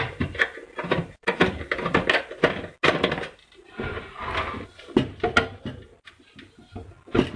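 Screwdrivers clicking and scraping on screws and fittings of a sheet-metal battery-charger cabinet, with irregular knocks from handling the box during assembly.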